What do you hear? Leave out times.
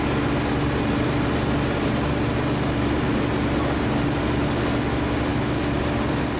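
Fire engines' diesel engines running steadily at pumping speed, a loud drone with a steady low hum, under an even rushing noise from the fire and water streams.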